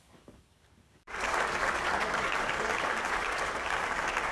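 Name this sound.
applause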